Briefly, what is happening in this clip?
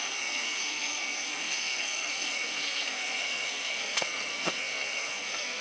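Propane fire pit burner hissing steadily as its gas flame burns, under a steady high-pitched buzz.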